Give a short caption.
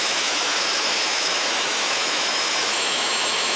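Rolls-Royce Marine Spey gas turbine running steadily on a test stand, heard at its intake: a loud, even rush with several steady high whining tones.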